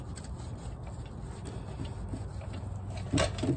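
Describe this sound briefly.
Soapy rag scrubbing and wiping a greasy car subframe: quiet wet rubbing on the metal, with a few sharp knocks.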